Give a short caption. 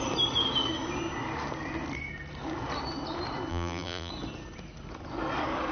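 Woodland birds calling and singing.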